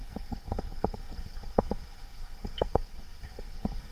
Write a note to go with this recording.
Though it sounds like two distinct mono recordings - which in one sense it is - both channels were recorded at the same time on the same device (Zoom H4n). Sounds were picked up using piezo-element contact microphones on the tops of beverage cans placed into the water. The left channel has a continuous sound from what seems to be a pebble on the creek-bed being rolled about by the current, whereas the right has only occasional sounds of water movement caused by the can. Both channels also pick up ambient sounds from the air such as red-winged blackbirds, dogs, and people.